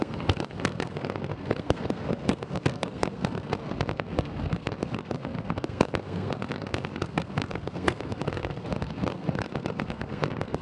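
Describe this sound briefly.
A large aerial fireworks display: a dense, unbroken barrage of shells bursting with bangs and crackling, dozens of reports overlapping throughout.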